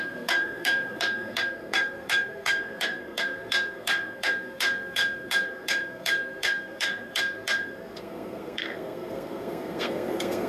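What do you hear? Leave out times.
Hand hammer forging a glowing block of hot wrought iron on a steel anvil.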